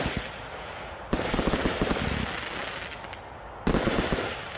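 Velocity Mini consumer firework cake firing: a sudden blast about every two and a half seconds, each followed by a dense crackle that fades as the stars burn out.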